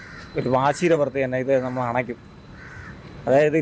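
A man's voice speaking in short phrases, with a bird calling in the background.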